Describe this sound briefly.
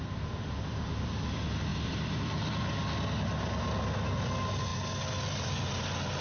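Norfolk Southern freight train passing.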